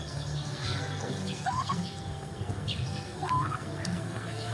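Domestic turkeys calling while they peck at feed: a few short rising calls about a second and a half apart, with faint high chirps in the first second or so.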